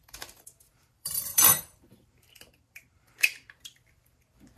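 An egg being cracked into a bowl: a few sharp taps and clinks of shell and bowl, the loudest about one and a half seconds in.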